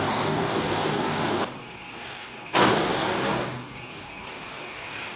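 Gas torch flame hissing steadily as it heats the surface of a bronze casting, cutting off about one and a half seconds in. A short loud burst of hiss follows a second later, then fainter steady noise.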